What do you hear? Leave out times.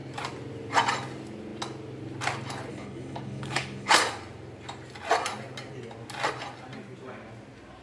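Hand-lever guillotine cutter chopping a dried Phellinus linteus (sang-hwang) mushroom into thin slices.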